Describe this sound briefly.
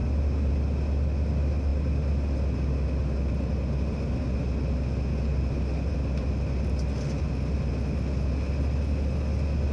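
Steady airliner cabin noise in flight: a deep drone with a fainter steady higher hum.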